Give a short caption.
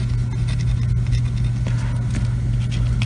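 Pen scratching faintly on a paper worksheet, drawing short dashed lines in a few quick strokes, over a steady low hum.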